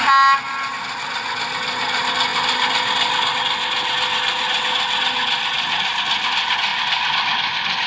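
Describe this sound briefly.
Piko H0 model trains running on the layout track, with a steady rattling clatter of wheels over the rails.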